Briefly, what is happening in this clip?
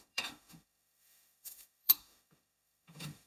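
Metal parts clinking and knocking as a brake caliper bracket with its pads is fitted over the rotor.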